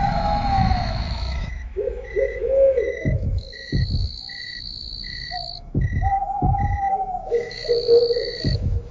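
Eerie night ambience: a cricket-like chirp repeating about twice a second, long wavering hoot-like tones, and several low thumps. Higher tones cut in and out abruptly, like an edited sound bed.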